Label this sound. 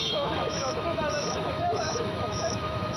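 cricket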